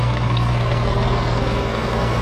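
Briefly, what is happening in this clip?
Scania R-series truck's diesel engine running steadily at low revs as the truck creeps past at manoeuvring speed, an even low hum that does not change.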